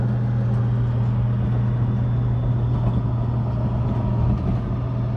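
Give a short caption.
Bulldozer engine running steadily under load, a constant low hum with no breaks.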